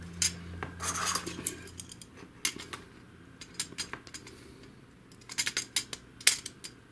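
Plastic paper-feed guides of an HP DeskJet 2130 being slid along and snapped onto the printer's sheet-metal frame: scattered clicks and taps with brief scraping, and a quick run of sharper clicks about five and a half seconds in.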